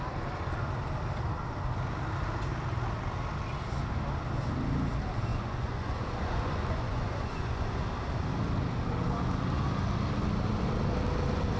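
Busy street ambience: a steady rumble of road traffic, with voices in the background.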